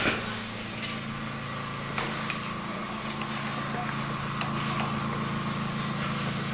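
A small engine running steadily with a low, even drone, with a few light knocks over it.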